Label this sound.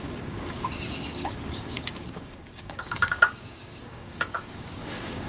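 bird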